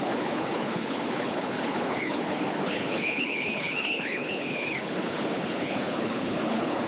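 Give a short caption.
Steady wash of ocean surf on the beach, with wind on the microphone.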